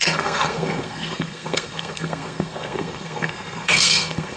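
Thin curry boiling in a black wok, a steady bubbling with many small pops. A ladle stirs through it, making two short, loud swishes: one just after the start and one near the end.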